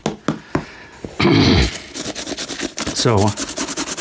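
Toothbrush bristles scrubbing dirt off a leather work shoe in quick scratchy strokes, with a few sharp knocks in the first second. A short loud vocal sound from the man breaks in about halfway, and a briefer one near the end.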